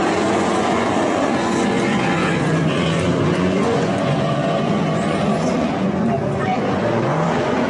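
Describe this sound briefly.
Several stock cars with engines over 1800 cc revving hard together on a dirt track. Their overlapping engine notes keep rising and falling as they accelerate and lift.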